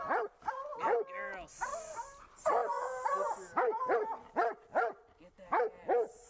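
Hunting hound barking and yelping in a rapid run of short, high calls, roughly two a second, some bending in pitch like whines, as it bays over a freshly killed mountain lion.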